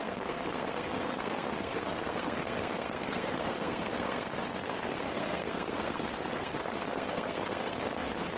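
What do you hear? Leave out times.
Heavy rain falling steadily on a camping tent, a dense unbroken hiss of drops.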